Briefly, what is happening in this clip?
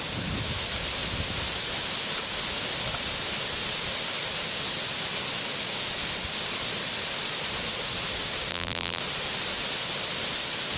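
Whitewater rapids rushing steadily: the continuous hiss of churning river water around a surfing wave.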